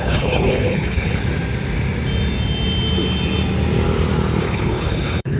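City street traffic: a steady rumble of motorbikes and cars going by. It drops out for an instant near the end.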